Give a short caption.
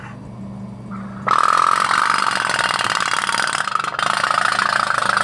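Tin pop-pop (putt-putt) toy steamboat from India: first quiet drips and small splashes of water as its engine is primed.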